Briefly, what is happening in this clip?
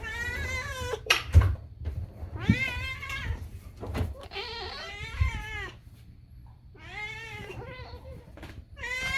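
A cat meowing repeatedly.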